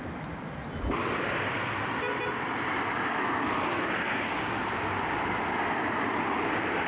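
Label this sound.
traffic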